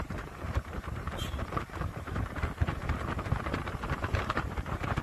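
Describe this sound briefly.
Wind buffeting the microphone of a camera filming from a moving vehicle, over a low road rumble.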